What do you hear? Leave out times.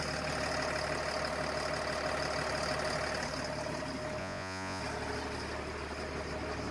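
LMTV truck's Caterpillar diesel engine idling steadily, with a thin steady whine over the engine sound.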